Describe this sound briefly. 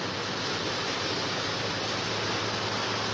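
Freight train of tank wagons rolling past, a steady rushing rumble of wheels on rails under a low hum.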